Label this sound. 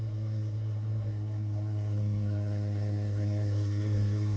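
car engine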